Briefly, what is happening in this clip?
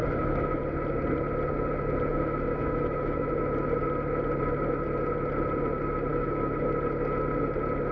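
Polaris Sportsman 570 ATV's single-cylinder engine running steadily under way on a rocky dirt road.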